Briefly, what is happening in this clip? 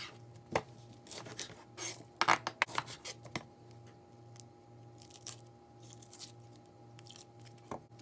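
Chef's knife chopping an onion on a wooden cutting board.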